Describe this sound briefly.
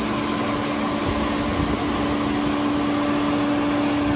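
Eurostar Class 373 high-speed electric train running in slowly alongside the platform.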